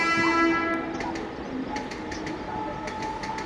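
Mumbai suburban electric local train sounding its horn for about a second and a half, then the train running with a steady whine and regular clicks.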